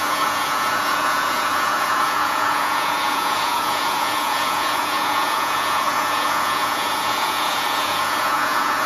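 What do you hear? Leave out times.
Handheld hot-air blower running steadily, a continuous rush of air with a faint hum under it, drying a freshly applied paint wash.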